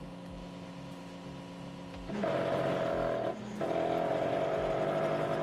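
Stepper motor of a Velleman Vertex K8400 3D printer driving the Y axis, making a steady electric whine in several tones. About two seconds in it turns louder and higher-pitched, drops out briefly a little later, then resumes. The owner puts the noise down to the axis catching because its guide rod is not parallel with the side rods.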